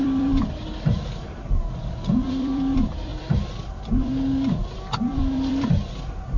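Rear liftgate wiper motor of a 2010 Chevy Traverse, heard from inside the cabin, whirring in repeated strokes as the rear wiper runs. Each whir holds steady, winds down and spins back up about every second and a half, with sharp clicks between strokes.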